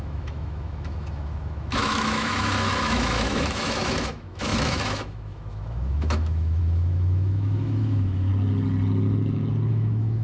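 A handheld cordless power tool cutting the sheet metal of a car door: a harsh rasping cut of about two seconds, then a second short one. From about five and a half seconds in, a passing vehicle's engine hum rises and holds low under it, with a light click just after.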